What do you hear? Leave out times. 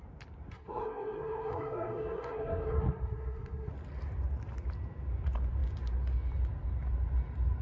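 Diesel locomotive air horn sounding for a grade crossing.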